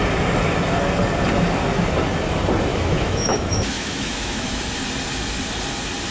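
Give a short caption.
Steam locomotive at a heritage railway: a few clanks and clicks.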